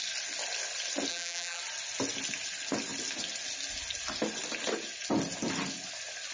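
Chopped onions frying in oil in an open pressure cooker, a steady sizzle. Several light clicks and knocks from plastic container lids being handled sound over it.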